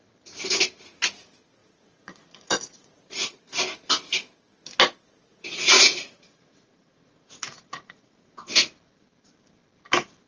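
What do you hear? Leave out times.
Plastic tongs clicking and tapping against a ceramic plate and a metal colander as battered fried fish fillets are set out on the plate: a string of short, irregular clicks and light clatters.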